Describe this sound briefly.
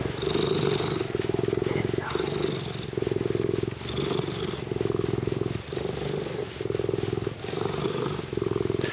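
Tonkinese cat purring close up while being stroked under the chin.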